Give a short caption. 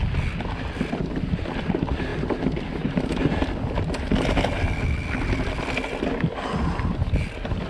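Mountain bike riding along a dirt forest singletrack: tyres rolling over dirt and roots, with the bike rattling over bumps in many short clicks, and wind on the microphone.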